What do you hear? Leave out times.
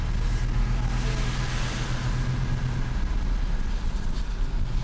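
Road noise inside a moving car's cabin: a steady low engine and road drone, with tyre hiss from the wet road.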